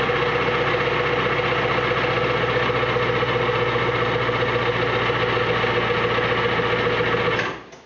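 Sea-Doo SP's two-stroke Rotax engine running steadily on choke, its first start after a carburetor rebuild. It is shut off about seven and a half seconds in and dies away quickly.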